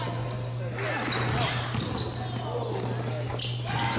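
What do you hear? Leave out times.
Basketball bouncing on a hardwood gym floor as a player dribbles, with voices in the hall.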